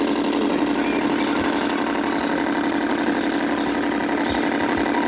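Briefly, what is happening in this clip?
Radio-controlled model tugboat's motor running with a steady hum.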